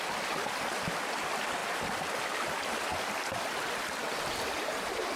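Narrow creek running pretty quickly over rocks and riffles, a steady rush of water.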